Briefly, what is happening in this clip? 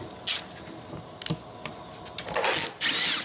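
Red cordless power driver running in short bursts as it drives screws into a wooden frame, its motor giving a steady whine.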